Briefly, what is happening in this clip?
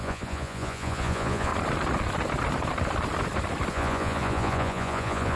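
Wind buffeting the microphone over a steady, fluctuating rush of noise.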